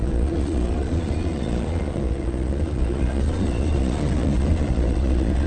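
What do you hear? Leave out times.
Freight train of autorack cars passing close by at speed: the steady, loud noise of steel wheels on rail.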